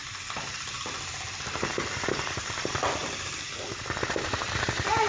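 Pull-string motor inside a plush toy engine running down after release, a steady rattling whirr with scattered clicks as the toy rolls across a wooden floor.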